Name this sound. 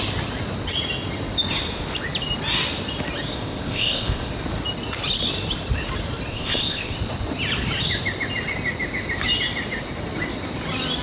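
bird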